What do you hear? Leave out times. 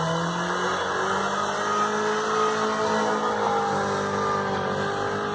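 BMW E36 drifting: its engine held high in the revs, the pitch wavering up and down as the throttle works, over the hiss of spinning, squealing rear tyres.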